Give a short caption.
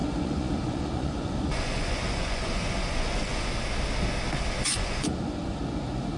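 Steady low rumble of a car engine running, with noise over it that changes abruptly several times.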